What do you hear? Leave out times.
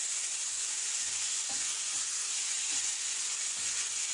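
Tomatoes, onion and garlic sizzling steadily in hot oil in a stainless steel frying pan, stirred with a slotted spatula that scrapes and knocks against the pan now and then.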